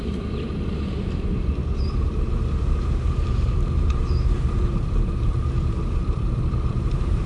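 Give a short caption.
Steady low rumble of wind on the microphone and tyres rolling during a bicycle ride, with a few short high chirps scattered through it.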